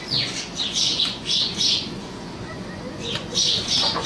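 A horse's hoof being cleaned out by hand, with short, high scraping strokes in quick runs: about five in the first two seconds, then three more near the end.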